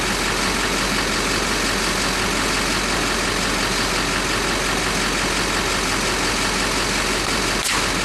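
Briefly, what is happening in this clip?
Vehicle engine idling steadily.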